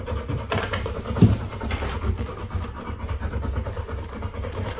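Rottweiler puppy panting fast and steadily, with a couple of soft knocks about a second in.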